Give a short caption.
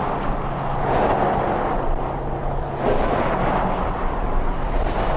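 A vehicle on the move.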